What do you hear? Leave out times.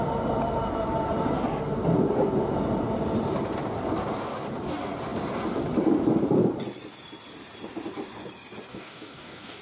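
Freightliner diesel locomotive heading an engineering train; its engine grows louder as it approaches.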